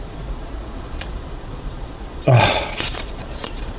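A protective backing sheet is peeled off a metal base plate by hand. There are faint handling sounds, then a short papery rustle and a few light clicks about two and a half seconds in.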